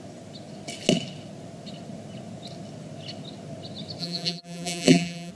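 Primitive bow and arrow being shot: two sharp snaps about four seconds apart, the first a little over half a second in.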